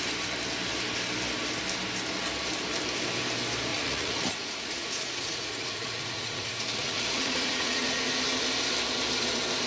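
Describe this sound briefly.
N gauge model trains running on the layout: a steady hum of small electric motors and wheels on the track.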